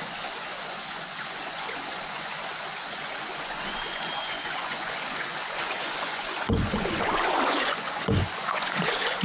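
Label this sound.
kayak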